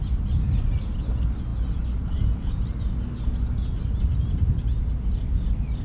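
Many small birds chirping in the reeds, in short high calls throughout, over a steady low rumble of wind and water on the microphone.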